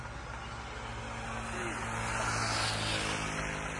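A motor engine runs with a steady low hum, growing louder about two to three seconds in and then easing off.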